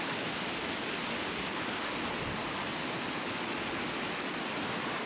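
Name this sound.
sea waves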